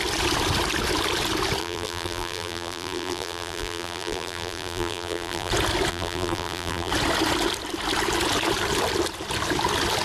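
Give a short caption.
Electric trolling motor humming steadily as the canoe moves, with its propeller wash churning and splashing behind the stern.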